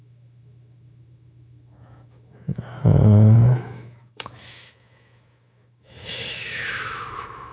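A short hummed vocal sound, a sharp click a second later, then a long breathy exhale whose pitch falls, over a low steady electrical hum.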